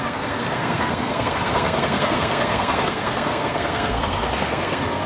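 Engine of an open-sided shuttle vehicle driving slowly past, growing louder towards the middle and then easing off.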